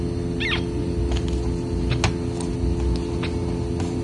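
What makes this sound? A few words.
parrot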